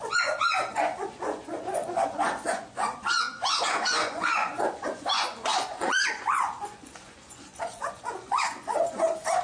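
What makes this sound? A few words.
puppy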